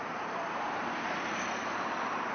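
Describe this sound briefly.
Road traffic.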